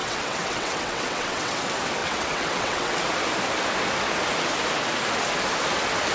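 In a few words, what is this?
rain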